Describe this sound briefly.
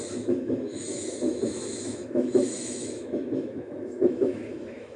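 Running noise inside a moving electric commuter train carriage: a steady rumble of wheels on the track with small clicks, and repeated bursts of hiss.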